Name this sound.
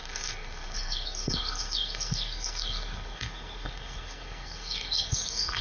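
plastic bag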